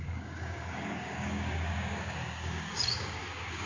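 Engine of a Toyota MPV running at low revs as the car rolls slowly up close, a steady low hum that grows louder as it nears. A brief high chirp sounds about three seconds in.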